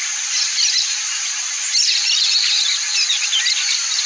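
Steady high-pitched insect drone with scattered short bird chirps; the loudest is a quick falling whistle about two seconds in, followed by a flurry of brief notes.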